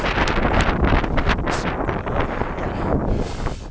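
Wind buffeting the microphone of a camera carried on a moving bicycle: a loud, rough, gusting rumble. Two sharp clicks come in the first second.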